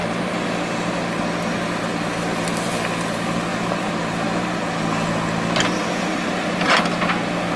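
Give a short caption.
JCB 3DX Super backhoe loader's diesel engine running steadily while the backhoe arm digs and swings, with a few sharp knocks from the digging.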